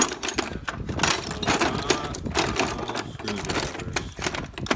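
A hand rummaging through a drawer full of screwdrivers in a metal tool chest: plastic handles and steel shafts clattering and clinking against each other and the drawer in a continuous rattle.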